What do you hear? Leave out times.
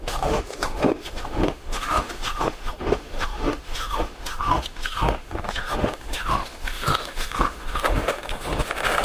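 A person biting into and chewing powder-coated chunks of frozen ice: a dense, rapid crackle of crunches.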